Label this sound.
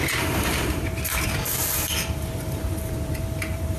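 aluminum strip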